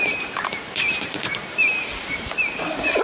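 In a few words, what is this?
animal struggle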